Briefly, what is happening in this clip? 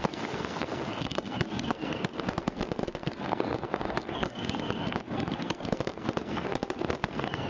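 Aerial fireworks display: a dense, unbroken barrage of bangs and crackles, with short high whistles now and then.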